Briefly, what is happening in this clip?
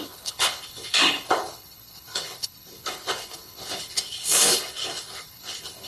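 A plastic knob and the metal fittings under a bench band saw's table being handled and screwed in by hand: scattered clicks, knocks and light scraping.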